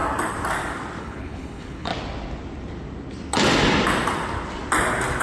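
Table tennis ball knocking off paddles and the table during a rally: a handful of sharp clicks, the two loudest about three and four and a half seconds in, each with a short echo from the hall.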